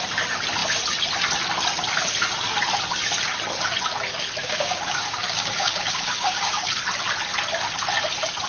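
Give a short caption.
Kitchen faucet running onto cooked noodles in a stainless-steel colander as they are rinsed by hand in cold water, a steady splashing of water.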